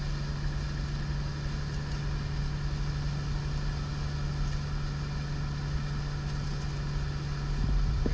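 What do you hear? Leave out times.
Outrigger boat's (bangka) engine running steadily under way, a constant low drone.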